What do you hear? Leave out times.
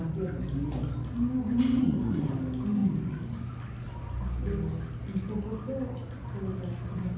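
Indistinct voices of people talking, low in level, over a steady low hum.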